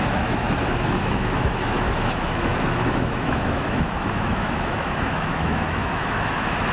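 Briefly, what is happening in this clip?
Road traffic.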